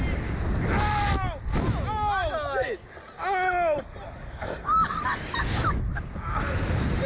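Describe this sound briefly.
Wind rushing over and buffeting the ride's onboard microphone as two riders are flung through the air on a SlingShot reverse-bungee catapult ride. Their screams and yells cut in again and again over the wind noise.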